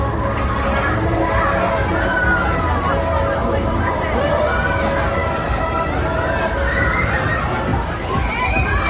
Kermesse, Amay
Parish fair at Amay, near Liège, Belgium. Zoom H2, front channels of a 4-channel recording.
Belgium